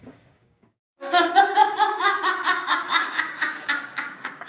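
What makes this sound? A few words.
laughter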